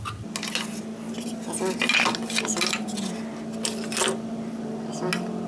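Offcuts of white baseboard and crown molding being gathered up by hand and knocked together, an irregular run of light clacks and knocks, the loudest about two seconds in and again about four seconds in.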